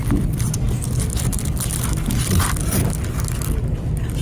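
Plastic shrink-wrap on notepads crinkling and rustling in short scattered bits as they are flipped through and lifted out of a display bin, over a low steady background hum.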